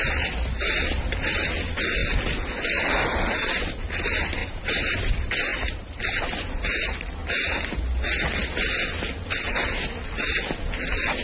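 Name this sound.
footsteps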